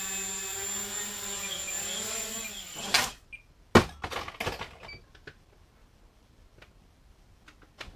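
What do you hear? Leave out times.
Micro quadcopter's small brushless motors and carbon fibre props buzzing in flight, a steady whine whose pitch wavers up and down as the throttle changes.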